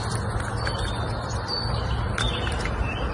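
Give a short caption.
Small birds chirping, with short high calls scattered through, over a steady rushing background noise and a few sharp clicks.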